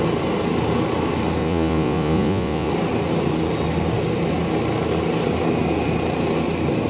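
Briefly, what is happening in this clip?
Helicopter running on the ground before lift-off: steady engine and rotor noise with a thin high whine over it, unchanging in level throughout.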